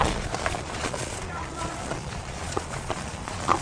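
Low-level outdoor sound: a few light scuffs and rustles as a small dog moves about in dry grass and leaves, with faint voices in the background.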